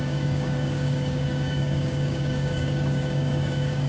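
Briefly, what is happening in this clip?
Jet airliner's engines heard from inside the passenger cabin as the plane moves on the ground before takeoff: a loud, steady drone with a strong low hum and fainter higher tones.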